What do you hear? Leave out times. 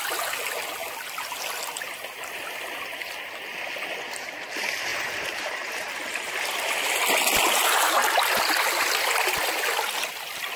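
Ocean waves washing ashore in a steady rush of surf that swells and ebbs in surges.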